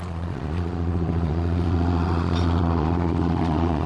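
A motor vehicle engine running steadily at a constant low pitch, growing louder over the first two seconds and then holding level.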